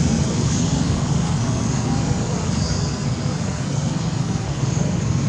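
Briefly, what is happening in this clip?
Steady low outdoor rumble, like distant road traffic.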